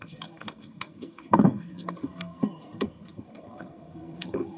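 Small clicks and scrapes of a screwdriver turning a screw into a hair clipper's metal blade mount, with one louder bump about one and a half seconds in.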